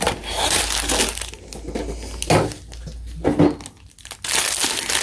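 Diamond-painting kit packaging crinkling and rustling in irregular bursts as it is handled and opened, with a short lull about four seconds in.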